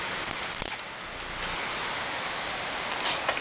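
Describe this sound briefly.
A few sharp clicks.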